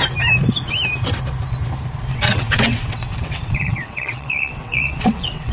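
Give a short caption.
Small birds chirping in short runs of quick notes.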